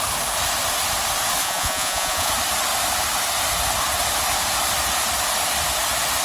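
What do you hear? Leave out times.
Creek water rushing over a shallow rocky riffle: a steady hiss of white water.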